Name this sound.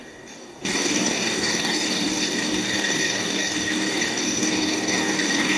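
jackhammer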